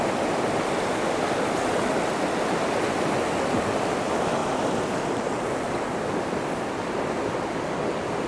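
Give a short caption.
Fast mountain river running over a shallow rocky bed.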